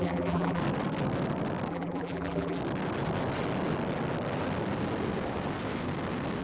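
Antares rocket's first stage, its two AJ26 kerosene–liquid-oxygen engines, firing during ascent shortly after liftoff: a steady, deep rush of exhaust noise.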